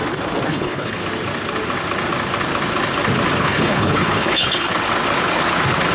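Heavy-vehicle diesel engines running steadily as a bus drives slowly through the hairpin bend past a stopped truck, with a brief click about halfway through.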